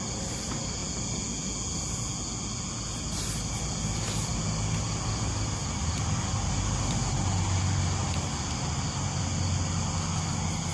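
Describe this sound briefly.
Crickets chirping steadily.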